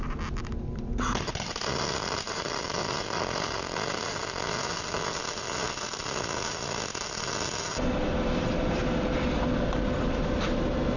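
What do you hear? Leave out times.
Shop sounds cut together from several clips.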